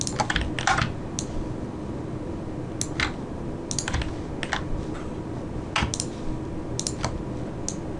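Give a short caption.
Computer keyboard and mouse clicking at irregular intervals, over a faint steady hum.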